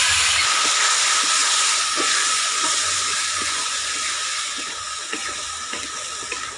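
Wet paste of green chilli, cashew and sour yogurt sizzling as it is poured into hot mustard oil in a wok with fried pointed gourds. The hiss starts suddenly and is loudest for about a second, then slowly dies away while a wooden spatula stirs with a few faint scrapes.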